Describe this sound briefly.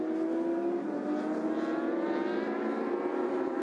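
Racing motorcycle engines at high revs, several bikes accelerating through the gears, the pitch climbing and falling back again and again at each gear change.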